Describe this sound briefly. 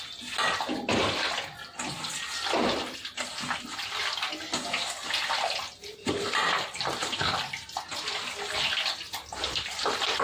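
A hand squishing chicken pieces through a wet spice marinade in a steel bowl: irregular wet squelching in short bursts.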